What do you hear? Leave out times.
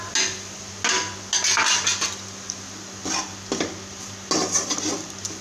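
Metal spoon scraping and clanking against a steel kadhai in irregular strokes, stirring gram flour (besan) into fried onion-garlic masala to roast it.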